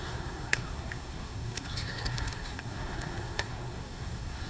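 Light, scattered clicks of small metal carburetor parts being turned in the fingers: the throttle slide of a Mikuni VM26-clone carb with its needle and retainer clip. One sharper click comes about three-quarters of a second in and a quick cluster around the middle, over a low steady hum.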